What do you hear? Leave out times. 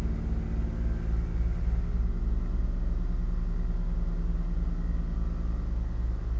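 Low drone of several held tones stacked together, with a fast flutter in the lowest notes.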